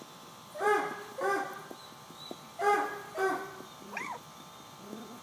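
A puppy giving short, high yelping barks, five in all, the last four in two quick pairs, then a brief whine that rises and falls in pitch about four seconds in.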